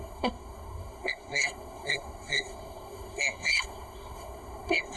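Peregrine falcon giving a series of short, arched call notes, some in quick pairs, with one sharp click about half a second in, over a steady low hum.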